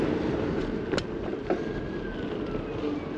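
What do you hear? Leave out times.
Steady road and traffic noise heard from a moving bicycle.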